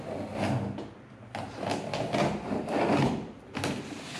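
Cardboard box and packing of a pedestal fan being handled and opened, with a series of sharp knocks and short scraping and rustling noises as the contents are moved.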